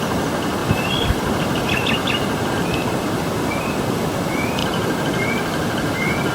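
A bird calling in short, rising high chirps, roughly one a second, over a steady background hiss.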